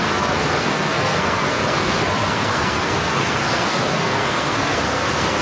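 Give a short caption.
Flowing water of a cave stream, a steady, even rushing noise.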